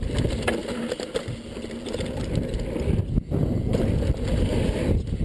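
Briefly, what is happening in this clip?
Mountain bike riding fast down a dirt trail.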